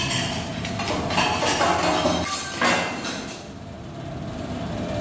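Metal spatulas tapping and clanking on a steel teppanyaki griddle, a quick run of clacks for about three and a half seconds that then dies down.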